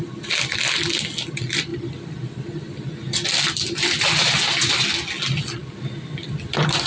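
Clear plastic piping bag crinkling as it is handled and refilled, in two bursts of rustling, with a sharp tap near the end.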